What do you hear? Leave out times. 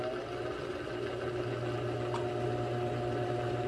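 Electrolux Turbo Economia 6 kg (LTD06) top-loading washing machine spinning its basket.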